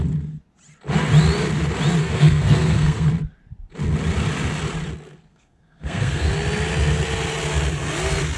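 RC snowmobile with a 1/8-scale brushless motor on a 3S LiPo driven in about four throttle bursts with short pauses between them. A whine rises and falls inside the noisy drive sound, and the last burst is the longest.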